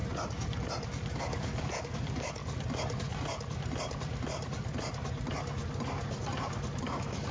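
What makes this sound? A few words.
stationary engine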